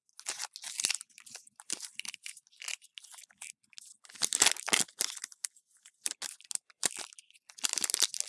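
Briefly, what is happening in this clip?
Foil Pokémon trading-card booster pack wrapper crinkling and tearing in irregular bursts as it is opened by hand.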